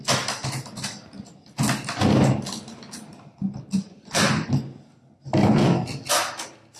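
Metal-cornered DJ turntable flight case being handled and opened: a string of clicks, clunks and rattles as its hardware and lid are worked, the loudest knock about two seconds in.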